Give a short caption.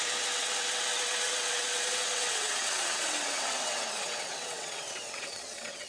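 Drill press with a large hole saw running and cutting into plywood.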